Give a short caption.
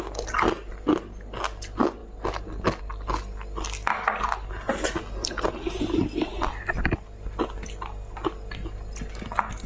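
Close-miked biting and chewing of a block of purple crushed ice: dense, irregular crunching and crackling as the frozen crystals break between the teeth. A steady low hum runs underneath.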